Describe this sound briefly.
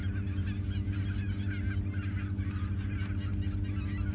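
A large flock of greater white-fronted geese calling, a dense, continuous chorus of overlapping high honks and yelps. A steady low hum lies beneath it.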